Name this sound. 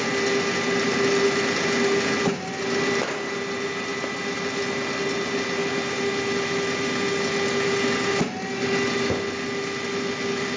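bowling machine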